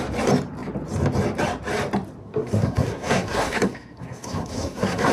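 Kitchen knife slicing raw chicken into pieces on a plastic cutting board, the blade sawing and scraping against the board in repeated, irregular strokes.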